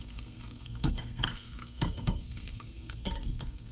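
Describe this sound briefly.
Breaded catfish fillets frying in hot oil in a saucepan, now golden brown and done: a steady sizzle with frequent sharp pops and clicks as the pieces are lifted out with metal tongs.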